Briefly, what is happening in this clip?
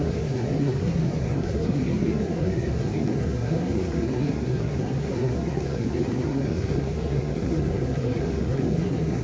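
Heavy truck's engine running steadily at cruising speed with tyre and road noise, heard from inside the cab; the engine's hum holds an even pitch with only slight drift.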